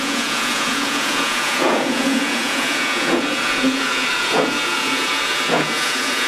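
Baldwin 2-6-0 steam locomotive standing with steam hissing steadily, fading in at the start. Soft knocks come about once every second or so.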